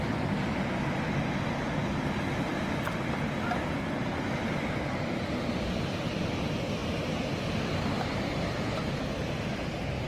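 Surf breaking and churning on the rocks below a sea cliff, heard as a steady wash of noise, with wind rumbling on the microphone.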